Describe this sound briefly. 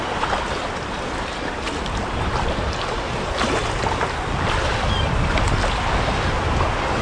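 Sea water lapping and splashing around a sea kayak on small waves.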